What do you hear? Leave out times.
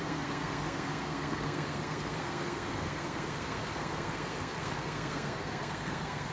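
A heavy logging truck's engine running steadily, a low, even hum that holds for the whole stretch.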